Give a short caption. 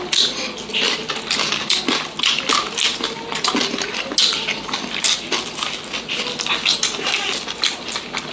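Crispy fried pork knuckle (crispy pata) skin being bitten and chewed close to the microphone by two people: a continuous run of sharp crunches and crackles.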